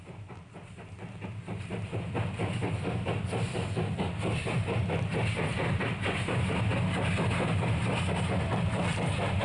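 Steam locomotive running close by: a fast, even rhythm of beats over a hiss of steam, getting louder about two-thirds of the way through.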